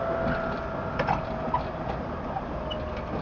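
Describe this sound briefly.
Interior running sound of a JR 211 series 5000 subseries electric multiple unit, recorded in its motor car: the traction motor and gear whine falls steadily in pitch as the train slows, with sharp wheel clicks over rail joints.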